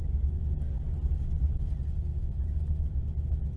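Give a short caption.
Mercedes-Benz-engined Irizar New Century 3.90 coach running steadily at highway speed: a constant low rumble of engine and road noise, heard from inside the passenger cabin.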